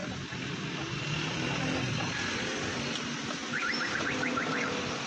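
Steady street traffic: vehicle engines running in a constant wash of road noise. About three and a half seconds in comes a quick run of about seven short rising chirps.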